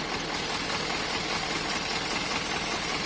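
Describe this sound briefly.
Vehicle engines idling steadily.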